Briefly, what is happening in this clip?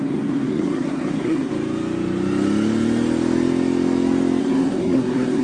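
ATV engine running steadily under throttle while riding over grass.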